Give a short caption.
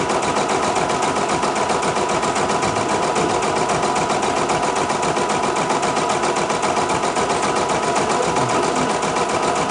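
CNY E900 portable embroidery machine stitching a design: the needle hammers at a fast, steady rate as the embroidery unit moves the hoop. The mechanical run is even, with a steady whir.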